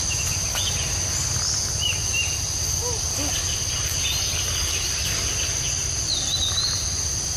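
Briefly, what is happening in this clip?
Forest ambience: insects keep up a steady high drone, with scattered short chirps over it and a low steady rumble underneath.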